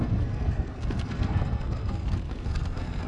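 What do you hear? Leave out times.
Wind buffeting the microphone of a camera on a moving electric mountain bike: a steady heavy rumble with scattered small clicks and rattles from the ride.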